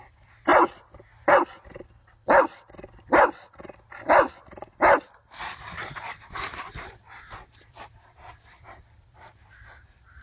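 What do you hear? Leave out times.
Rottweiler barking while playing: softer barks build up.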